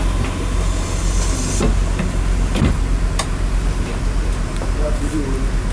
Houilles, France - Train in Houilles station
The train in the Houilles station, going to Paris Saint-Lazare.